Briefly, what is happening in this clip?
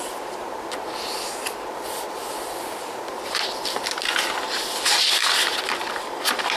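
A sheet of origami paper rustling and crinkling as hands fold it and press along its creases, with scattered sharp paper clicks.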